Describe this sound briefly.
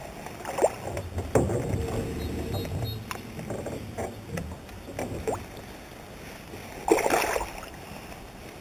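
A few short splashes and knocks of water against a small boat as a hooked smallmouth bass is fought up to the surface.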